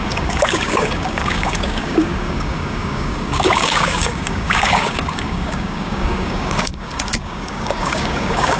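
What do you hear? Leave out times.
Steady low rush of flowing river water with intermittent splashes and sloshing near the bank.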